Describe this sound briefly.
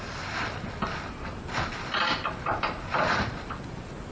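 Irregular clicks, knocks and rattles of bolts, nuts and metal parts being handled while a portable generator's steel frame is assembled by hand.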